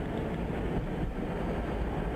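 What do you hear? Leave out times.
A few clunks.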